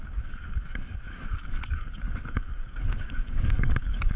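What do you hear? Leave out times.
Mountain bike riding fast down a rough dirt trail: wind rushing over the camera microphone, with the bike rattling and thumping irregularly over bumps and a steady high buzz underneath.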